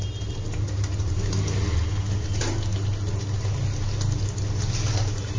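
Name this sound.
ladle stirring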